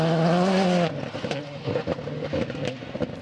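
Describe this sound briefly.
Škoda Fabia R5 rally car's turbocharged four-cylinder engine accelerating hard.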